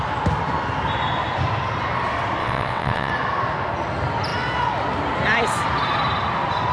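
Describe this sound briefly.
Echoing din of a large hall full of volleyball courts: balls being bounced and struck, with a steady murmur of voices, and a few louder, sharper ball hits standing out.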